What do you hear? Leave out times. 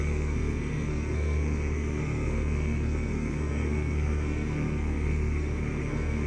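2011 Carrier 3-ton heat pump outdoor unit running just after finishing its defrost cycle: a steady low hum of compressor and condenser fan with a slow, regular throb.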